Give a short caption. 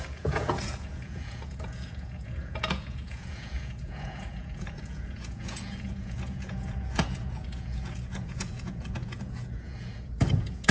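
Scattered metal clicks and clinks of pliers gripping, working and slipping on a car's front axle shaft at its carrier bearing as the stuck shaft resists being pulled out.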